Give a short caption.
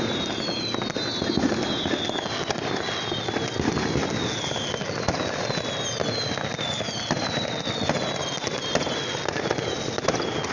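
Many fireworks and firecrackers going off at once at a distance, a continuous din of bangs and crackles.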